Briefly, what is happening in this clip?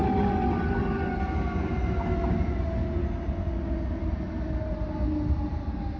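CP Class 2300 electric multiple unit moving away along the track, its whine of several tones gliding slowly lower over a low rumble as the sound fades.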